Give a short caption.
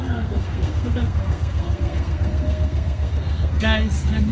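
Steady low rumble of a car moving slowly in traffic, with indistinct voices talking over it.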